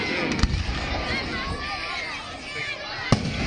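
Fireworks display: aerial shells bursting with sharp bangs, one about half a second in and a louder one near the end, with low rumbling between them.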